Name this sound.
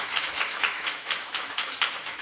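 applause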